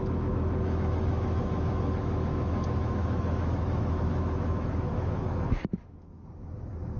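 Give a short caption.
Bizon combine harvester's diesel engine idling steadily with a low hum.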